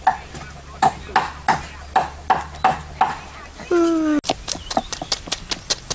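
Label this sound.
knife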